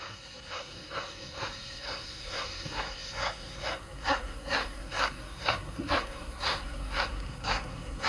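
Märklin/Trix HO Bavarian S3/6 model steam locomotive's built-in sound playing steam-engine chuffs through its speaker, about two a second, growing louder about halfway through, over a low steady hum.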